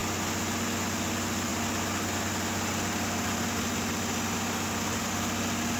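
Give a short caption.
Allis-Chalmers 3500 426 cubic-inch six-cylinder diesel engine running steadily on a bench test.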